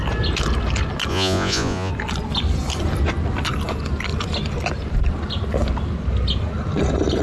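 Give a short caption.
A man chewing a mouthful of fried rice, with many short wet mouth clicks and smacks over a low steady rumble.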